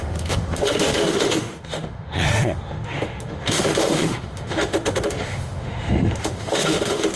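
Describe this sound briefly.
Metal door mail-slot flap clacking and rattling in several short bursts, with envelopes scraping through it, as mail is pushed in and a cat pushes it back out.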